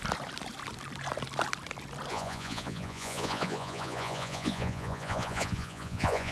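Rain pattering on calm sea water, a steady hiss of many small drops ticking on the surface. A faint low steady hum runs underneath.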